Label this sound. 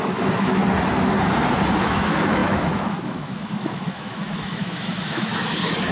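truck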